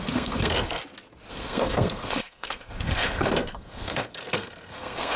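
Landing net with a big bass in it being hauled out of the water and over the side onto the boat deck: irregular rustling, scraping and knocks of the net's mesh and frame being handled, coming and going in uneven bursts.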